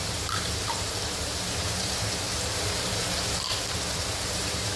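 Chicken mince frying in a pan: a steady sizzling hiss, with two light clicks, one about half a second in and one a little past three and a half seconds.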